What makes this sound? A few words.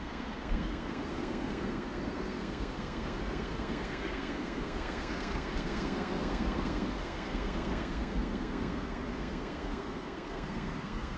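jet engine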